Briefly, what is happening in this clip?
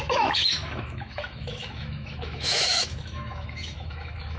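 Water splashing in a small inflatable kiddie pool.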